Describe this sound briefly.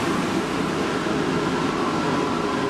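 CAF NS-07 rubber-tyred metro train running into the station and braking: a steady rolling rush.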